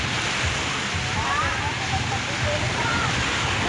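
Small waves washing onto a sandy beach: a steady, even hiss of surf.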